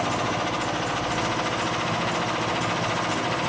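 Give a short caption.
Frontier OS27 portable sawmill's small gasoline engine running steadily at an even speed, with no change in load.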